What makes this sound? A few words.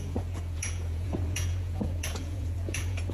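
footsteps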